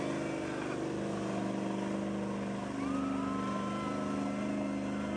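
Lifted pickup truck's engine running steadily under load as it ploughs through a mud pit, with mud and water churning around the tyres.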